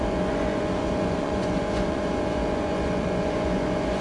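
Room tone: a steady hum with a faint, constant thin tone and no distinct events.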